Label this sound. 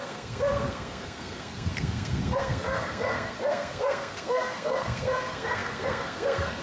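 dog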